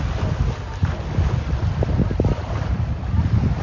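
Wind buffeting the microphone over choppy sea waves washing onto the shore, with a few short knocks about halfway through.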